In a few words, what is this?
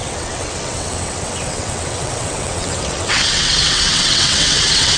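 crickets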